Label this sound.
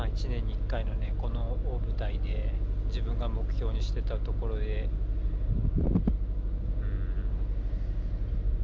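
engine drone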